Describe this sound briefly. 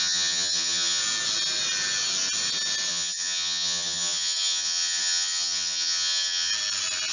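Cordless angle grinder running at speed.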